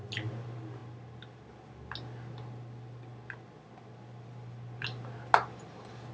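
Scattered soft clicks and taps, about seven over several seconds, the loudest near the end, from hands striking and brushing against each other while signing in ASL. A steady low hum runs underneath.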